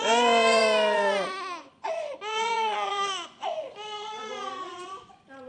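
Infant crying: three long wails, each about a second and a half, the last one softer.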